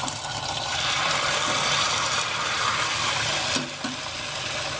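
Hot ghee tempering (tadka) from a cast-iron skillet sizzling as it is poured onto a pot of cooked moong dal. The hiss swells about a second in and eases off near the end.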